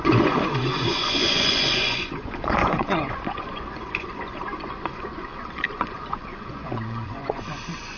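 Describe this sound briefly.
Scuba diver breathing through a regulator underwater.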